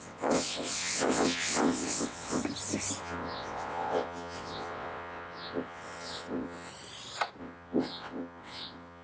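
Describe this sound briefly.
Whiteboard being wiped and drawn on with a dry-erase marker.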